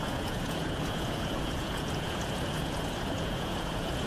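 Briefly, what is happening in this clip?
Steady rain falling.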